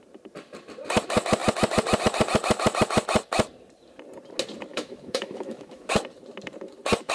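Airsoft electric rifle (AEG) firing a rapid full-auto burst of about two and a half seconds, its gearbox cycling in a fast even rattle, then a few single shots, then another rapid burst near the end.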